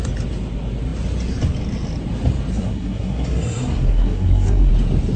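Low, steady rumble of a car's engine and tyres, heard from inside the cabin as it rolls slowly, growing louder about three and a half seconds in.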